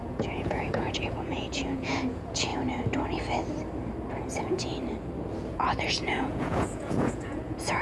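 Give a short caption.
A person whispering in runs of words broken by short pauses.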